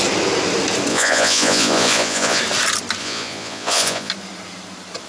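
Someone getting into a car's driver seat: rustling and handling noise with keys jangling, the loudest clatter about a second in and a shorter burst of clicks near four seconds.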